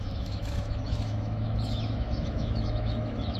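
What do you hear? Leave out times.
Truck engine running steadily with a low, even hum.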